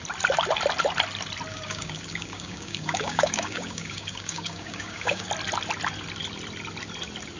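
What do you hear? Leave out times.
Koi pond water trickling.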